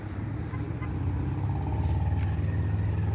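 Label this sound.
car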